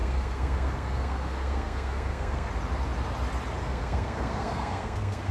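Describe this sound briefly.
Steady low rumble with a faint hiss: outdoor background noise, like distant traffic.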